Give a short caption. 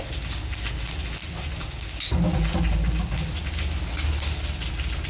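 Lump charcoal burning in a clay bucket stove, crackling and popping as it throws sparks.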